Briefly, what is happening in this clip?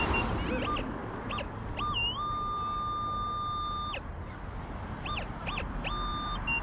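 Minelab Vanquish metal detector beeping as its coil is swept over a buried metal target.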